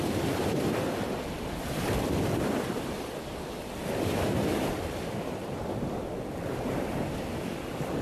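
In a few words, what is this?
water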